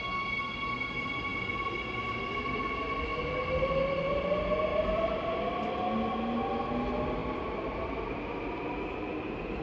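Subway train pulling out of the station behind the platform screen doors, its motors whining up in pitch as it gathers speed over a steady rumble.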